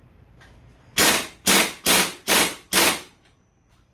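Pneumatic impact wrench working on the scooter's belt-drive pulley nut in five short bursts, each about a third of a second long.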